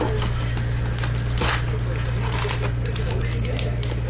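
A box of cellophane-wrapped trading card packs being opened and handled: scattered clicks and crinkles of cardboard and wrapper over a steady low hum.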